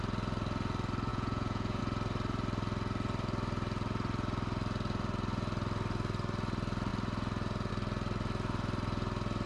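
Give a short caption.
MTZ-09N walk-behind tractor's single-cylinder petrol engine running steadily as the tractor drives along a dirt track.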